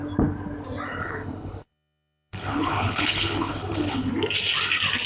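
Metal spoon scooping soft pressure-cooked tomatoes out of their juice in a stainless steel bowl: wet sloshing and squelching, with sharp clinks of the spoon against the bowl. These start after a brief cut to silence about one and a half seconds in; before that there is only faint room tone and a single click.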